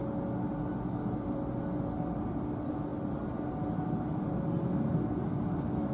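CC203 diesel-electric locomotive approaching at the head of a passenger train, its engine giving a steady drone with a constant hum.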